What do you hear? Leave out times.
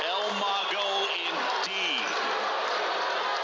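Baseball stadium crowd: many overlapping voices shouting and cheering as a continuous loud din.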